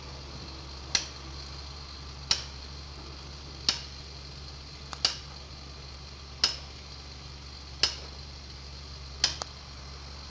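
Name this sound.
hammer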